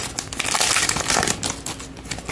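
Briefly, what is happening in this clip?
Crimped plastic wrapper of a trading-card pack crinkling and tearing as it is pulled open by hand.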